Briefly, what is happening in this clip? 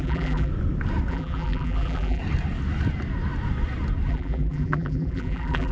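Wind buffeting the camera's microphone as a steady low rumble, over water splashing around a kayak on the open sea.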